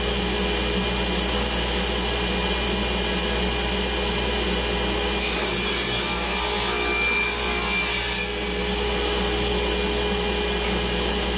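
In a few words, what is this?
power saw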